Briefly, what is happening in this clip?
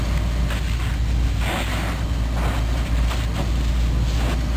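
A heavy vehicle engine running with a steady low rumble.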